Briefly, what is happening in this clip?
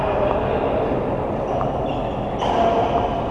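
Doubles game on an indoor court: several sharp hits.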